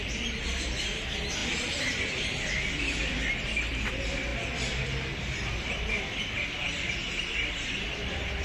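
Small birds chirping and twittering in the trees, many short overlapping calls, over a steady low background rumble.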